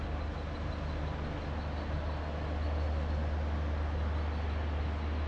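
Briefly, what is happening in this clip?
Double-decker express train running at speed, heard on board.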